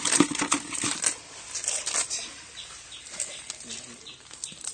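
Nylon cast net rustling and scraping on concrete as hands pick the catch out of its mesh. Short, crackling rustles come thick in the first two seconds, then thin out to a few scattered clicks.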